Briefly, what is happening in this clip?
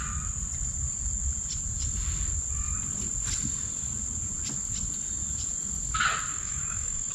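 Insects droning steadily in one unbroken high-pitched tone, over a low steady rumble.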